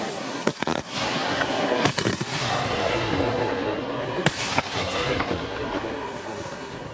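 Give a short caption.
Aerial fireworks shells bursting overhead at close range.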